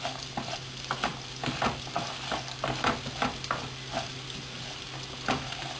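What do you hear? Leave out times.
Wooden spatula stirring and scraping rice with pine nuts and onion in a frying pan, sharp irregular scrapes and taps over the sizzle of the rice toasting in oil.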